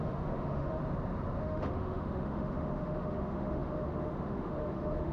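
Truck on the move: steady engine and road noise with a faint hum, and a single faint click about one and a half seconds in. The sound cuts off suddenly near the end.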